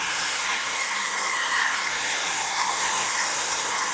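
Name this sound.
chainsaw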